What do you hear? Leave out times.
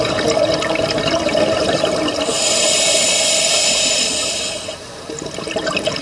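Scuba diver breathing through a regulator underwater.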